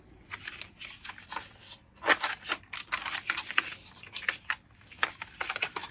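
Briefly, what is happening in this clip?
Keyboard packaging being handled.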